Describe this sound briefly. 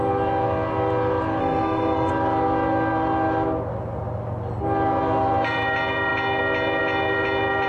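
A diesel freight locomotive's multi-chime air horn sounds a string of long blasts with brief breaks as the train approaches, over the low rumble of the engines.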